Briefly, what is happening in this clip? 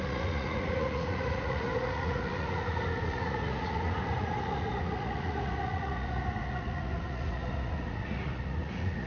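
SkyTrain car running on the elevated guideway, heard from on board: a steady rumble of wheels on rail.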